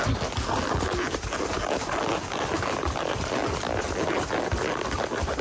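Horses walking on grass and packed dirt, their hooves making soft, irregular hoofbeats.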